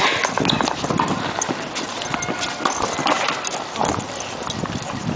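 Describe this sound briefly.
A Siberian husky puppy and a golden retriever play-fighting: scattered sharp clicks and scuffs of claws and paws on the hard court surface.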